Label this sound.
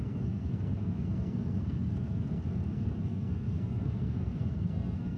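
airliner cabin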